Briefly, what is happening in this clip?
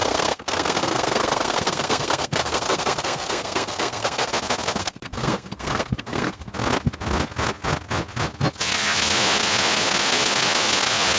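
Long-handled scrubbing brush worked over a wet, foamed shag rug in rapid crackly strokes.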